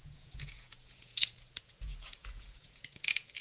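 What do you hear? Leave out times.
Trading cards and plastic card holders being handled on a table.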